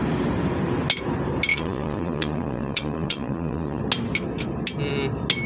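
Hammer striking a steel drift set against a truck wheel hub's lock nut to knock it loose: about eight sharp, irregularly spaced metal-on-metal strikes, each with a brief ringing tone, over a steady low background rumble.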